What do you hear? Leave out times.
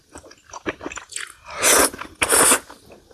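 Close-miked mouth sounds of eating noodles: a steady run of wet chewing and lip-smacking clicks.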